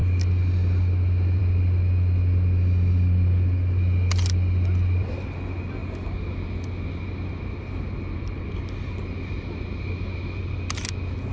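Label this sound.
camera shutter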